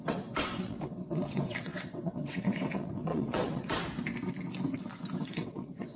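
Oil sizzling and crackling in a small frying pan as eggs are fried, with a few sharp cracks of eggshells being broken over the pan.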